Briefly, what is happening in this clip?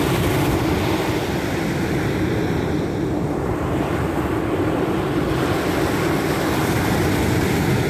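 Baltic Sea surf washing onto the shore in a steady, slowly swelling rush, with wind buffeting the microphone.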